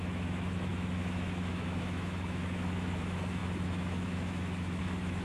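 Sailboat's engine running steadily as the boat motors along, a constant low drone.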